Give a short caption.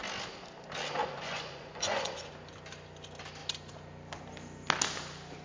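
Scattered clicks and knocks of hand tools and an air hose being handled in a workshop, over a faint steady low hum.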